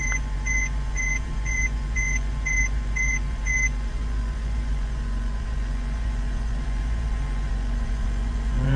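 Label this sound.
car engine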